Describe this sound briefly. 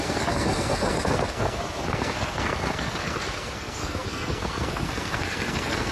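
Steady rush of the Lower Falls of the Yellowstone River pouring over its brink, with wind buffeting the microphone.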